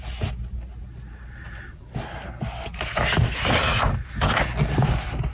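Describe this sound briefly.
A page of a softcover colouring book being turned by hand.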